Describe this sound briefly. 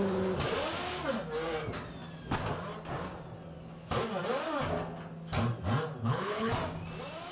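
Air motors of an LM57 rocker shovel (pneumatic rail-mounted mucking loader) running in repeated bursts, their whine rising and falling in pitch as the loader travels and swings its bucket.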